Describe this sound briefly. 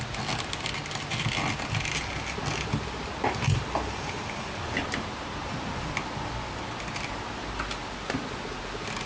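Hand-stitching thin leather: rustling and small irregular clicks as thread is drawn through the leather and the work is handled.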